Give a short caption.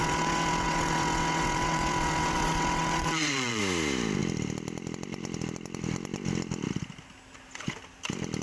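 Stihl FS 2100 brush cutter's small two-stroke engine, about 22cc, revved up to a steady high speed.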